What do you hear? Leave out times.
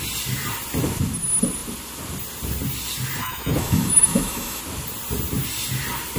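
Automatic foldable mask production line running, with its breathing-valve welding station.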